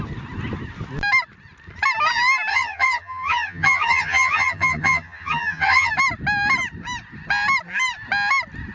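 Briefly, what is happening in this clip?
A large flock of snow geese honking.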